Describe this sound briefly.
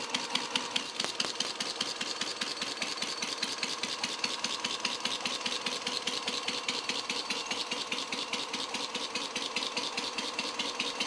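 Quarter-scale replica of a 1912 Red Wing Thoroughbred hit-and-miss gasoline engine, with a miniature magneto, running steadily with a fast, even mechanical clatter of ticks and occasional louder strokes. It is driving a small DC generator that lights miniature lamps.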